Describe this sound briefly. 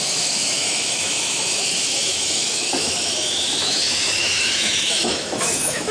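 Vintage electric tram running on steel rails, wheels rumbling and clicking over the track with a rising whine as it picks up speed.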